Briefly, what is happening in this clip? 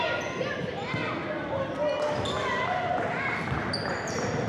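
Indoor basketball game: a ball bouncing on the hardwood gym floor amid constant overlapping, indistinct voices of players and spectators, echoing in a large gym.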